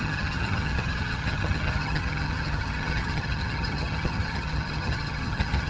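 25 hp outboard motor running steadily, a constant low hum with no change in speed.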